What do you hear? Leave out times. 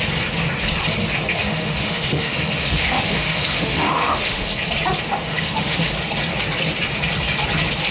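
Bathtub tap running steadily, water pouring and splashing over a hen and gloved hands in the tub.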